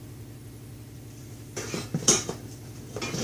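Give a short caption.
Metal tools and parts clinking and clattering on a workbench in three short bursts.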